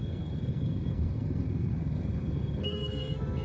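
Dense city traffic at a crawl: a steady low rumble of idling and creeping motorcycle, scooter and car engines. A vehicle horn honks about two and a half seconds in, then gives a second short honk near the end.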